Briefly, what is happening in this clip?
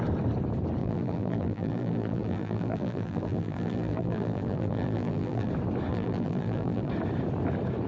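Wind rushing over the camera microphone of a mountain bike going downhill, mixed with the tyres rolling over sandy dirt trail. A loud, steady deep rush with faint scattered ticks and no letup.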